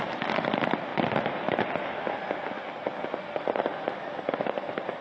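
Fireworks display: rapid runs of sharp pops and cracks from many shells bursting together. The pops are densest in the first two seconds and come again in a cluster about four seconds in.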